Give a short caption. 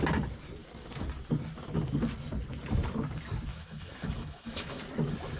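Scattered knocks and handling sounds from rod and reel on a small fishing boat, over a low rumble of wind and water.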